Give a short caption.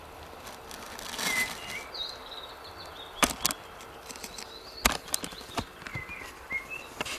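Budgerigar giving short, quiet chirps.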